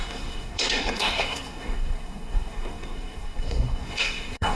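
A few light metallic clinks and taps with a short ring, about a second in and again near four seconds, from the stainless-steel exhaust tailpipes and their clamps being adjusted into position.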